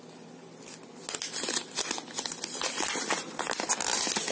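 Folded paper warranty card being unfolded by hand: a dense run of small paper crinkles and crackles starting about a second in.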